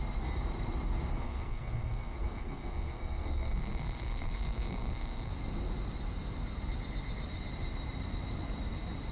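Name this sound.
cicada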